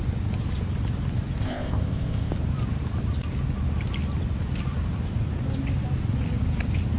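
Outdoor waterside ambience: a steady low rumble and a thin continuous high tone, with faint bird chirps and a few small clicks scattered through.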